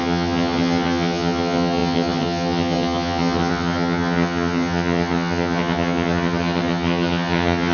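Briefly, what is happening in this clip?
Bolens 1050 garden tractor engine running steadily.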